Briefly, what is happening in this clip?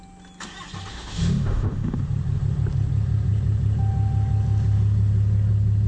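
Straight-piped 6.7-litre Cummins inline-six turbo-diesel of a 2017 Ram 2500, heard from inside the cab.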